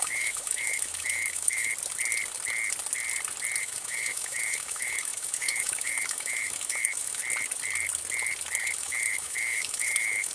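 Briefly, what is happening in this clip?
Mole cricket calling.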